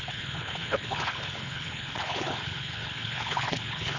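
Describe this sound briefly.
Frogs calling in a steady chorus, with irregular splashing and sloshing of muddy water as hands dig in the mud and feet wade through a flooded paddy.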